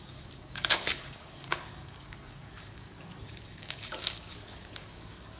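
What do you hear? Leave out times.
Baby monkey tearing and biting into a green lotus seed pod: quiet, scattered tearing and crunching crackles.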